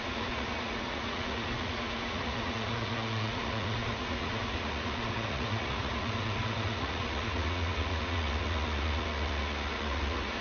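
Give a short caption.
Steady whirring hum of a fan running.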